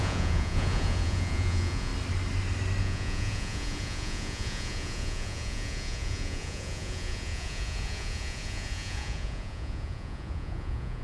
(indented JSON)
{
  "title": "near Piazza Cornelia Romana, Triest, Italien - 4pm churchbells, ambience",
  "date": "2013-09-07 16:00:00",
  "description": "4pm churchbells of Chiesa Beata Vergine del Soccorso, heard on the steps of a narrow street.\n(SD702, DPA4060)",
  "latitude": "45.65",
  "longitude": "13.77",
  "altitude": "24",
  "timezone": "Europe/Rome"
}